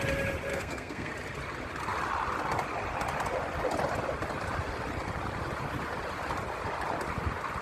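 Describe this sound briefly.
Miniature steam train on the move, heard from a passenger car: a continuous rolling clatter of wheels on the small-gauge track.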